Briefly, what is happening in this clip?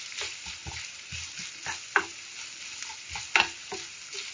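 Minced meat and chopped onion sizzling in oil in a frying pan while a wooden spoon stirs them, with a faint steady hiss and irregular light scrapes and taps of the spoon against the pan.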